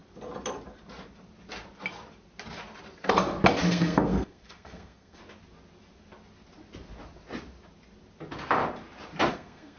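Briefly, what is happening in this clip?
Wooden countertop boards and metal bar clamps being handled, giving a string of separate knocks, clicks and creaks.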